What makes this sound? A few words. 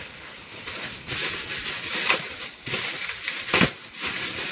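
packaging wrap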